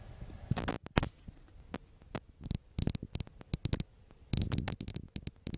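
Scattered clicks and rubbing close to the microphone, like camera handling noise, starting after an abrupt break about a second in.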